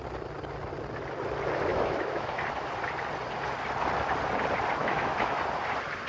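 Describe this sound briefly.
Yamaha motorcycle riding along a road, with steady engine, tyre and wind noise.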